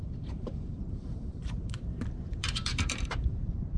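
A few light clicks and a quick rattling run of ticks from handling a just-caught crappie and the fishing tackle, over a steady low rumble.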